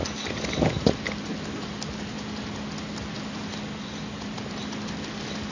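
Hoary bat feeding on mealworms: quick, irregular small clicks of chewing and smacking, with two soft knocks about half a second in.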